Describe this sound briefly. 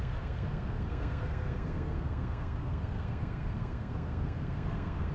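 Road traffic: a steady rumble of passing vehicles.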